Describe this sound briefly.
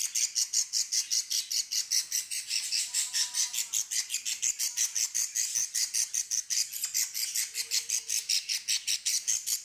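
Baby budgerigar chicks squawking.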